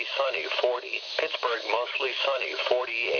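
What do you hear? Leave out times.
NOAA Weather Radio announcer voice reading a list of local weather conditions (town, sky, temperature), played through the small speaker of a Midland weather radio, so the voice sounds thin with no low end.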